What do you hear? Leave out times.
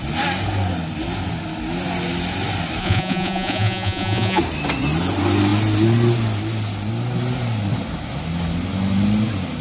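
Jeep CJ's engine revving hard, its pitch rising and falling again and again as it is driven through mud.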